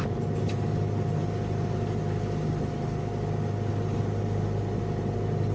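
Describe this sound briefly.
Engine aboard a fishing boat running steadily: a constant drone with a steady hum, never changing speed.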